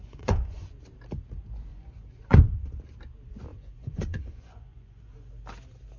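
A series of clicks and knocks from handling the car's interior trim. The loudest is a heavy thud about two and a half seconds in, followed by a quick pair of clicks a little past four seconds.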